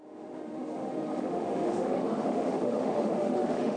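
Cabin roar of a jet airliner rolling out on the runway just after touchdown, with the ground spoilers raised: engine and runway rumble heard from inside the cabin. It fades in over the first second and a half, then holds steady and loud.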